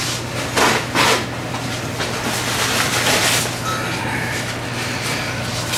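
Paper towel rustling as it is handled, with two short louder rustles about half a second in, then a wad of paper towel rubbing oil around the inside of a cast iron wok near the end, all over a steady low hum.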